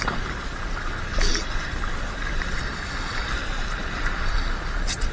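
Water rushing past a Laser 2 dinghy's hull as it sails in strong wind, with wind rumbling on the microphone. Two short louder splashes come about half a second and about one and a half seconds in.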